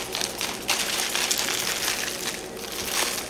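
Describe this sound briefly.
Plastic shaker bottles squeezed and shaken to dust white powder and glitter over chalk blocks, in two runs of rapid crackly puffs and rattles.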